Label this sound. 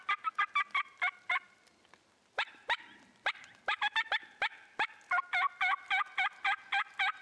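turkey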